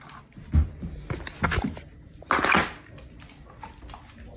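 Knocks and clatters of a plastic serving spoon and a plastic food container as dog food is dished out and set down. The loudest cluster of sharp knocks comes about two and a half seconds in, with lighter ticks before and after.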